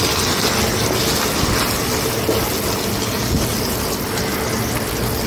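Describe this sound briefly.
Eggplant curry bubbling and sizzling in a pan as a wooden spatula stirs it, with a few faint taps of the spatula; the sound fades slowly.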